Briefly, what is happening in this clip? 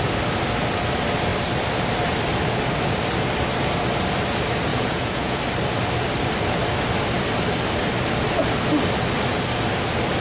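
Industrial cheese applicator running: a steady, even rushing noise with a faint hum through it.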